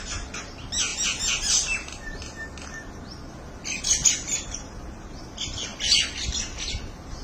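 Common mynas calling: harsh, rapid chattering in three loud bursts, about half a second in, about three and a half seconds in, and near the end.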